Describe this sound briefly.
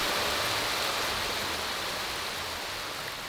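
Rushing water of a shallow stream tumbling over rocks.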